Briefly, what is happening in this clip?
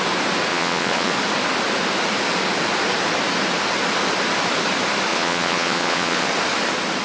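Waterfall rushing steadily.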